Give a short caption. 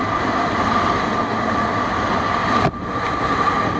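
Bajaj Pulsar NS200 motorcycle riding along, its engine running under steady wind noise on the bike-mounted camera's microphone.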